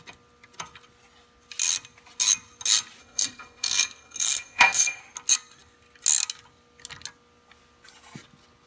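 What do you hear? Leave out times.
Hand ratchet with a small socket clicking as it tightens a grease nipple into the cap of a rebuildable uniball joint. The clicks are sharp and come in short runs.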